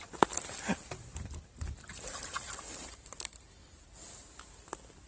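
A small hooked bass splashing and thrashing at the surface of shallow water as it is reeled in, with scattered sharp splashes and clicks.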